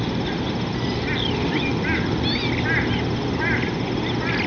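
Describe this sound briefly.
Birds calling at a watering hole over a steady outdoor hiss: scattered calls early on.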